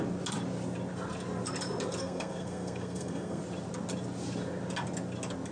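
A few light, scattered clicks of metal knitting-machine needles and a hand transfer tool on the needle bed as stitches are moved by hand, over a faint steady hum.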